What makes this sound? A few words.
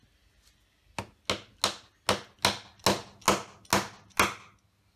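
metal tapping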